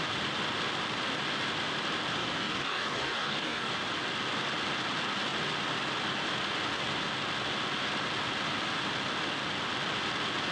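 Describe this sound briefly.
Steady, even hiss of gym background noise, with no distinct ball bounces, shoe squeaks or voices standing out.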